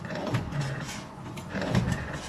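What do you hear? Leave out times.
Sheet steel scraping and clattering as it is slid and handled on a steel workbench, over a steady low machine hum.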